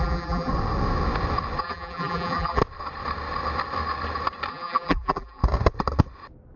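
Aftermath of a dynamite blast inside a reactor building: a continuous loud roar of blast, air and dust, broken by several sharp cracks in the second half, which cuts off abruptly about six seconds in.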